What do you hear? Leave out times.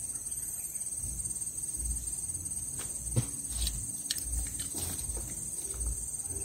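Insects chirring steadily and high-pitched, faint.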